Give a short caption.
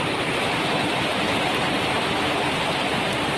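Heavy rain pouring steadily onto corrugated metal roofs.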